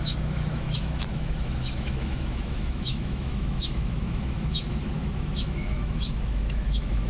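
A small bird chirping repeatedly, short high chirps about one to two a second, over a steady low rumble.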